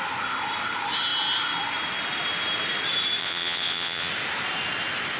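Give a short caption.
Heavy rain and traffic splashing through floodwater, a steady dense hiss.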